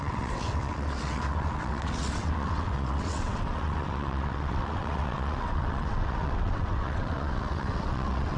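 Steady low outdoor rumble with no distinct event in it, the kind of noise that wind on the microphone or distant road traffic makes.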